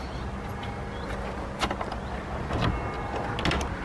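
Wooden door of a grill hut being unlatched and opened: a few sharp clicks and knocks, the loudest a quick double knock near the end, over a steady low background hum.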